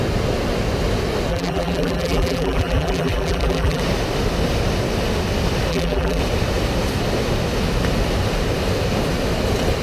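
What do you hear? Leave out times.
Whitewater of the Breitach river rushing through the ice-lined gorge, a steady rush of water.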